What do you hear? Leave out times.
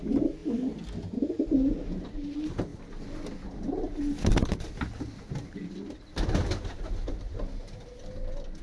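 Domestic pigeons cooing, low coos repeating over and over, broken by a few sudden louder noises.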